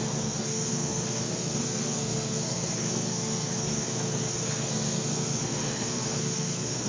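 Steady machine hum with a hiss over it, unchanging throughout.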